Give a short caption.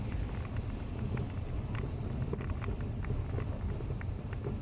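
Steady low rumble inside the cabin of a Piper single-engine light aircraft during its landing rollout on the runway, engine throttled back to idle with the propeller slowed.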